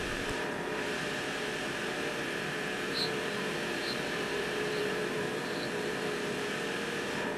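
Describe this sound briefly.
CNC-converted Precision Matthews PM-30MV mill thread-milling a pre-drilled hole in a brass bar with a 1/4-20 three-flute thread mill: a steady machine hum with several held tones.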